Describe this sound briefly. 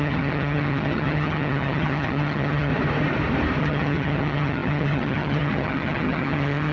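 Steady engine and tyre noise heard from inside a vehicle's cabin while driving through a road tunnel.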